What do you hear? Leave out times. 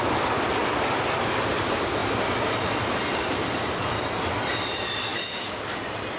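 Freight train cars rolling past, their wheels running steadily on the rails.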